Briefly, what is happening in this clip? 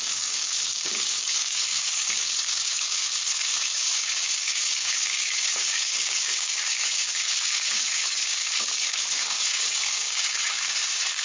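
Hot oil sizzling steadily in a wok as fish steaks shallow-fry, with light clinks of a slotted metal spoon.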